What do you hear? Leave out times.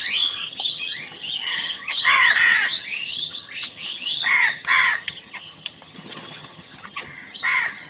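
A flock of house crows cawing.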